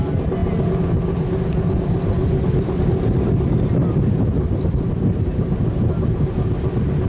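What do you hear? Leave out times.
Steady rumble with a constant mechanical hum inside a Komagatake Ropeway aerial tramway cabin as it runs downhill along its cables.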